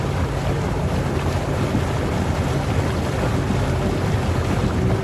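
Engine of a Polaris RZR side-by-side running steadily as the machine wades through deep muddy water, with water churning and sloshing around it and wind noise on the microphone.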